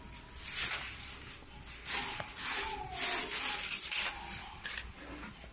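Self-adhesive PVC sealing strip being rubbed and pressed down by hand: a run of dry, soft swishing rustles, with one sharper click about three and a half seconds in.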